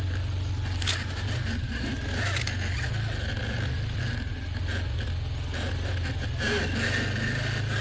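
ATV engine running, a loud, steady, deep drone, with a couple of brief knocks about one and two and a half seconds in.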